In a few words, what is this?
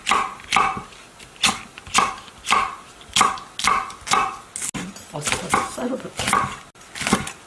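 knife chopping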